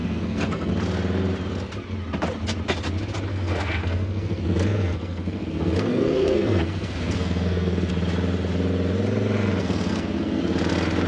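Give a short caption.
Side-by-side UTV engine running under load, its revs rising and falling a few times.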